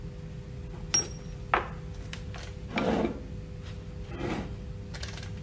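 Small handling noises as metal pump seal parts and a screwdriver are moved about on a wooden pallet: a light metallic click with a brief ring about a second in, a knock soon after, then two short rubbing scrapes. A faint steady hum runs underneath.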